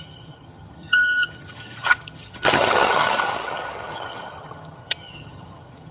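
A shot timer's start beep, then a single 9mm shot from a Glock 19 pistol about a second and a half later, drawn from a concealed holster. The report is the loudest sound and its echo fades over about two seconds; a light click comes just before the shot.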